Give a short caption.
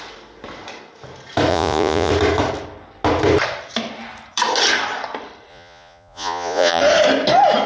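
Metal spoon scraping and knocking against a metal cooking pot as rice is spooned in and spread, in repeated bursts.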